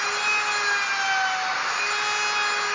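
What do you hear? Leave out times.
Porter-Cable router starting up and routing a housing into a rough-sawn timber beam: a high motor whine over the hiss of the bit cutting wood, its pitch sagging and recovering as the cutter loads up.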